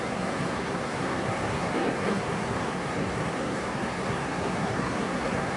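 Steady rushing of water from a small waterfall cascading over stepped rock ledges into a pool.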